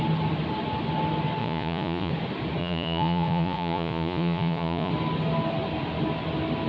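Passenger train carriages rolling slowly along a station platform as the train arrives: a steady rumble of wheels on rails, with short high squeals from the wheels and brakes now and then.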